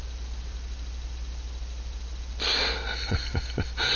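Steady low hum of a car cabin at a standstill. Near the end a soft breathy rush of noise comes in, with a few faint low thumps.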